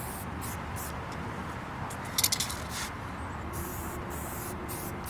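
Aerosol spray paint can hissing in short on-and-off spurts as outlines are painted, with one louder spurt about two seconds in, over a steady low background rumble.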